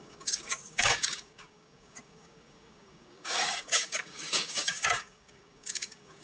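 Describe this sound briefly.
Felt-tip marker scratching short strokes along a steel rule on painter's tape, in a few quiet bursts, with two sharp clicks as the steel rule is handled.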